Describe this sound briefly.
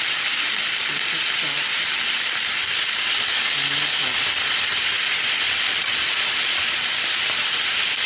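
Sliced vegetables sizzling steadily as they sauté in a hot stainless-steel skillet. A few sharp clicks of the utensil knocking against the pan come through the sizzle while the vegetables are stirred.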